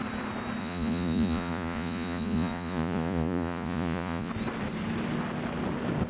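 Motor and propeller of a radio-controlled model aircraft running with a steady hum, heard from a camera on board, under heavy wind rushing over the microphone. The motor's pitch dips slightly about two and a half seconds in.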